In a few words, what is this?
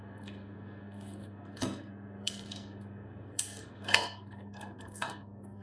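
cutlery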